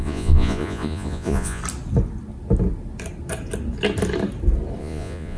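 Bottled spring water pouring from a plastic bottle into a clear plastic cup, a running stream of liquid, with a few light clicks and knocks along the way.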